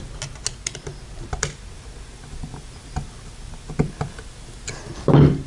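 Irregular small metal clicks and scrapes as a flat-blade screwdriver turns the screws of a brass squeegee handle, tightening it onto the squeegee channel. A louder knock comes near the end.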